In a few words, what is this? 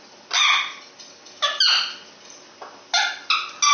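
parakeet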